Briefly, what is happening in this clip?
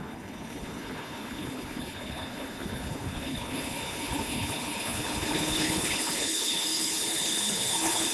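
ČD Railjet passenger train rolling past on the station track, with rail rumble and hiss and a thin wheel squeal.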